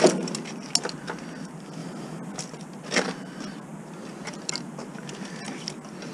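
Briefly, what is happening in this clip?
Irregular metallic clicks, taps and rattles of parts and wiring being handled while a commercial washing machine is stripped for scrap. The louder clinks come now and then, with quiet handling between.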